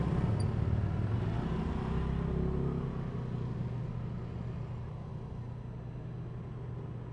中山東路一段223巷129弄, Zhongli Dist. - The train runs through
in the Railroad Crossing, Traffic sound, The train runs through
Zoom H2n MS+XY
Zhongli District, Taoyuan City, Taiwan, 20 August 2017